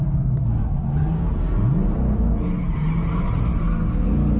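Tyres squealing as a pickup truck drifts on pavement, over an engine revving up and down, with a quick rise in revs about two seconds in. The squeal is strongest in the second half.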